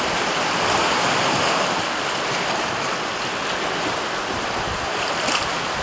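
Steady hiss of sea surf washing against a rocky shore, with a short click near the end.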